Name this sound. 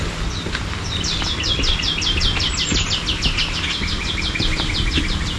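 bird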